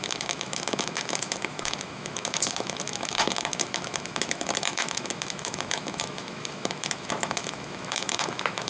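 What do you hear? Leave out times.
Split kindling burning in a stainless-steel secondary-combustion wood stove, crackling and popping irregularly with many sharp snaps.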